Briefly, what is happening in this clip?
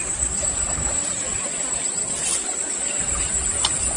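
Steady trickle of a shallow stream under a constant high-pitched whine.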